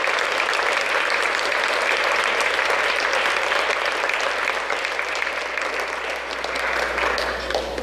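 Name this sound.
applause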